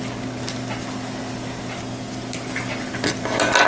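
Small embroidery scissors snipping through a length of six-strand cotton floss, heard as a few light, sharp clicks in the second half, over a steady low hum.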